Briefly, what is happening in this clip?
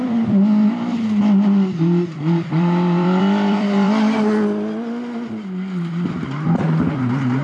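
Opel Corsa rally car's engine revving hard, its pitch climbing and dropping again and again as it shifts gear and lifts off and gets back on the throttle through the corners.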